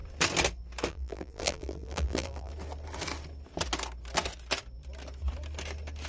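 Plastic CD jewel cases clicking and clacking against each other as they are flipped through by hand, in a run of irregular sharp knocks.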